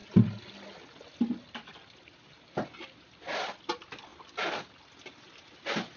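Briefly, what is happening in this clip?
Water being scooped with a terracotta dipper and poured from a steel pot into a plastic bucket.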